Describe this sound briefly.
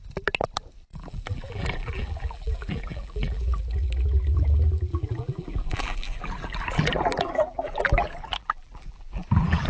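Water sloshing and bubbling around an underwater camera, in two stretches of low rumbling water movement with a quieter spell between them and a few sharp knocks.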